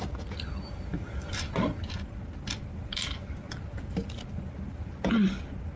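Close-miked eating: scattered clicks and smacks of chewing and of food being picked up, the sharpest about one and a half seconds in. A brief voiced sound comes near the end.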